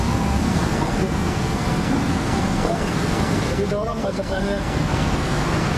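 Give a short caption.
Automatic car wash running: a loud, steady rush of water spray and machinery, with faint voices in the background.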